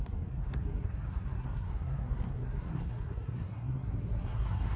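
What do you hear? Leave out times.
Car engine and road noise.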